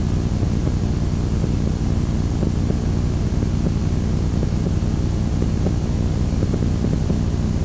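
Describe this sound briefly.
Static from playback of a blank Scotch Hi-Fi T-120 VHS tape: a steady, unchanging noise, heaviest in the low end, with a faint steady hum running through it.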